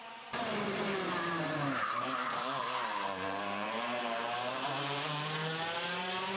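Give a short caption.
Racing go-kart engines running hard, their pitch rising and falling repeatedly as the karts accelerate and back off. The sound jumps abruptly several times.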